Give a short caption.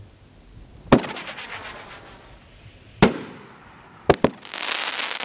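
A multi-shot consumer firework cake firing: about a dozen sharp bangs as shells burst, with stretches of dense crackling between them.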